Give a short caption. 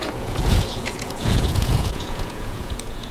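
Fingers picking clay pebbles and tearing algae-covered rockwool away from a plant stem in a hydroponic pot: a run of small scattered clicks and crinkles with a few soft low thumps.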